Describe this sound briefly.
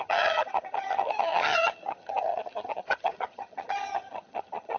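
Chickens clucking over and over, with occasional scrapes and thuds from a garden fork digging up and dropping clumps of deep chicken litter.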